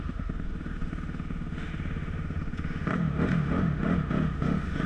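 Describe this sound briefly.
Motocross dirt bike engine running: first a steady idle.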